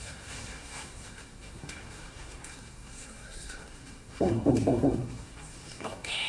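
A woman's short, loud voiced sound about four and a half seconds in, then a brief hissing breath blown through pursed lips near the end.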